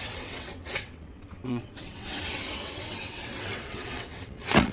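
Utility knife blade drawn through two stacked ceiling tiles along a metal straightedge: scraping cut strokes, a short one and then a longer one, with a sharp knock near the end.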